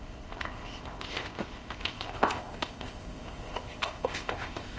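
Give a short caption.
Hands handling a motorcycle helmet: scattered small clicks, taps and rustles of the plastic shell, mount and fabric liner.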